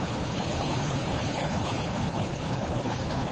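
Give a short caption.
Freight train of covered goods wagons rolling past close by: a steady loud rumble and clatter of steel wheels on the rails.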